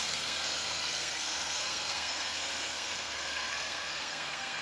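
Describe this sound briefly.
Kubota M6040SU tractor's diesel engine running steadily under load as it pulls a rotary tiller through wet mud, with a steady hiss from the tiller churning the soil.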